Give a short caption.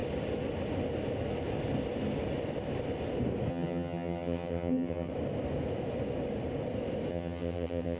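Steady rush of air streaming over a glider's canopy in flight, heard from inside the cockpit.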